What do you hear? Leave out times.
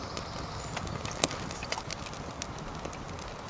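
Wood fire crackling in a small steel Petromax firebox stove as shavings and kindling catch.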